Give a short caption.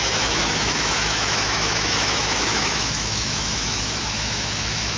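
Pressure-washer wand spraying water into the pile of a soapy wool rug: a steady, even hiss of water spray, with a faint low hum underneath.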